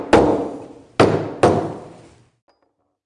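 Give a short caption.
A claw hammer tapping a freshly glued wooden repair strip down into a routed channel in a plywood panel.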